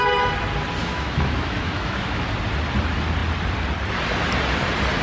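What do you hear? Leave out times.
Street traffic ambience with a steady low rumble.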